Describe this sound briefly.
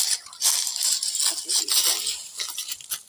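Dry autumn leaves and brushwood crunching and rustling in irregular bursts, with a few sharp cracks.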